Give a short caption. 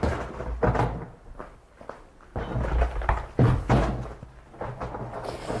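Handling noise: footsteps and a series of irregular thuds and knocks as tools and objects are picked up and moved.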